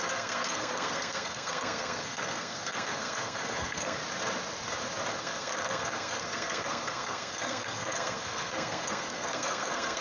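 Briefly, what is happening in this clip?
Heavy downpour, rain pouring steadily during a strong thunderstorm.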